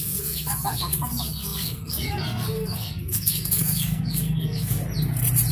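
Chickens clucking, with many short high falling chirps, several a second, over a steady low hum.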